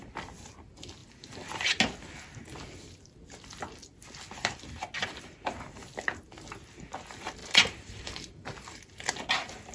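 Spatula stirring and folding mayonnaise through potato salad in a plastic bowl: faint, irregular wet squelches and soft scrapes, with a few slightly louder strokes.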